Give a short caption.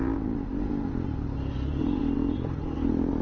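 Sport motorcycle engine running while riding at low speed in traffic, its pitch rising and falling gently with the throttle over a steady low rumble.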